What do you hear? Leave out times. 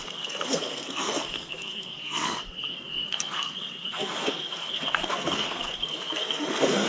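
Water splashing as two swimmers push out through a lake, with a steady high trill running behind it throughout.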